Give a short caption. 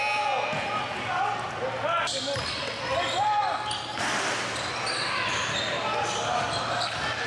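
Basketball dribbling and bouncing on a hardwood gym floor, sharp knocks at irregular intervals echoing in a large hall, under indistinct players' voices.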